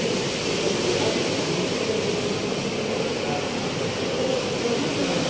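Typhoon-force wind blowing steadily, a constant rushing noise without breaks or gusts standing out.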